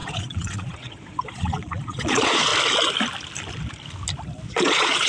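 Sea water lapping and splashing against the hull and outrigger float of a small outrigger boat, with two louder splashes, one about two seconds in and one about four and a half seconds in.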